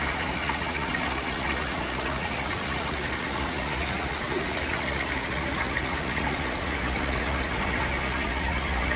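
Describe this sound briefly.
Water trickling and running steadily over a shallow reflecting-pool fountain.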